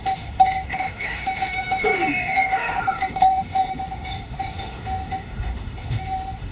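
Metal livestock bells clinking and ringing without pause as the goats move, with a few short animal calls between about a half and two and a half seconds in.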